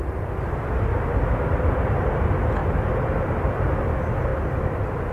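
Twin-engine widebody jet airliner's engines, a heavy low rumble with a faint steady hum, swelling to its loudest about two seconds in and then easing slightly as the jet moves away down the runway.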